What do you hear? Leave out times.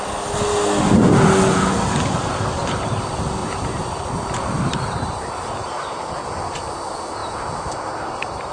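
Electric F3A aerobatic model (Hyperion Katana on a Hyperion Z4020-14B brushless motor) flying past.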